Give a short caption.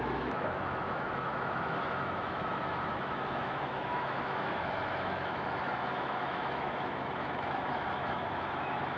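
A heavy vehicle engine running steadily, its low note shifting a couple of times.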